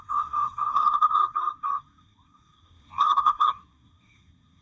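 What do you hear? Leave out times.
Zebra dove (perkutut) cooing.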